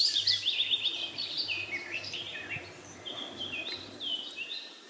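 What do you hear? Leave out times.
Birdsong: many birds chirping, with quick high chirps and fast trills overlapping.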